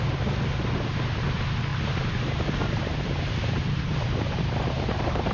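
Motorboat engine running with a steady low hum, under wind buffeting the microphone and rushing water.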